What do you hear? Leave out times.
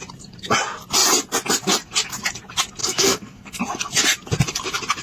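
Close-miked eating: wet, irregular chewing, lip-smacking and mouth clicks as meat is chewed with the mouth open.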